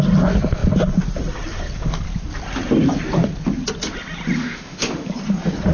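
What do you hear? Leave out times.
Sounds aboard a small aluminium boat on open water.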